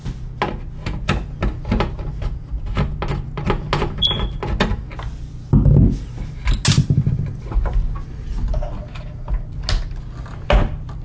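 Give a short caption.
Irregular clicks and knocks of plastic and metal as hands unplug cables and unlatch a graphics card from its slot inside a desktop PC case.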